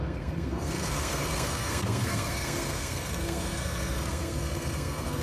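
ABT CS3 optical colour sorter running with a steady hiss that comes up about half a second in. A single sharp knock about halfway through.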